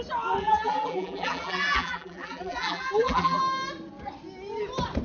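High-pitched women's shouts and yells in a pro wrestling ring, several voices overlapping, with a sharp thud just before the end.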